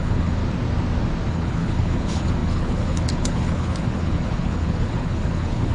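Steady low machine hum of the workshop background, with a few light clicks about halfway through from small parts being handled during reassembly.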